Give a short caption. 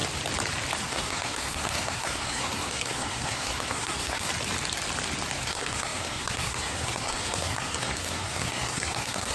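Rain pattering on dead leaves and the woods around: a steady hiss with many single drops ticking sharply at irregular intervals.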